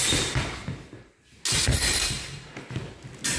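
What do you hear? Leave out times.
Rapier fencing: a run of a dozen or so sharp scuffs and clatters from the fencers' footwork and steel blades, echoing in a large gym hall.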